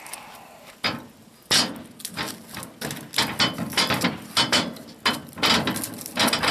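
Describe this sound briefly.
A stick of split firewood knocking and scraping against the cast-iron firebox opening of an antique wood cook stove as it is forced in. The stick is too long for the firebox.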